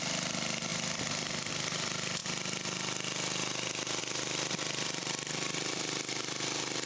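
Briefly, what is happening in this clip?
Noma 5-23 snowblower's Tecumseh 5 HP engine running steadily under load as the machine throws snow.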